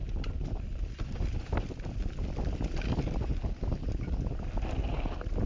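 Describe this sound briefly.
Wind buffeting the microphone of a mountain bike descending a rough dirt trail at speed, with a steady low rumble from the tyres and frequent knocks and rattles from the bike as it goes over bumps.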